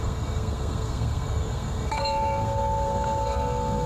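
Metal-tube wind chime struck about halfway through, its tubes ringing on in several long, steady tones. A second, fainter strike adds higher notes about a second later.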